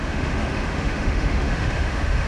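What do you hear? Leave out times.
Kawasaki Ninja H2 SX's supercharged inline-four engine running while the motorcycle cruises, its note rising and falling a little, over steady wind rush.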